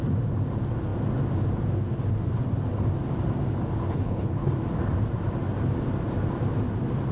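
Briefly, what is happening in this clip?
Steady road and engine noise heard from inside a car cabin while driving on a highway, a constant low drone with no change.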